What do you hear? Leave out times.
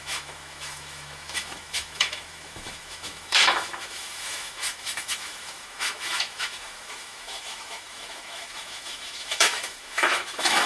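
Sheet linoleum being pulled and torn up from the floor by hand.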